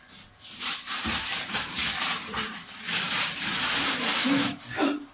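Rustling and crinkling noise with fine clicks, starting about a second in and stopping shortly before the end, with a short vocal sound near the end.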